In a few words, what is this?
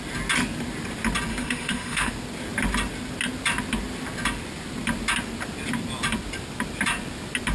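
clicking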